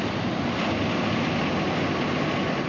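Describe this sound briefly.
A vehicle engine running with a steady low hum, with wind buffeting the microphone.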